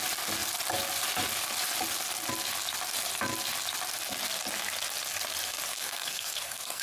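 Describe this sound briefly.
Chicken pieces frying in oil in a nonstick pan, a steady sizzle with light clicks of a wooden spatula turning them.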